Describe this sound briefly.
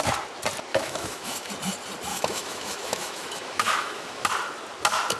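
Dry birch branches being broken up for firewood: an irregular run of sharp cracks, snaps and knocks of wood, at times several in quick succession.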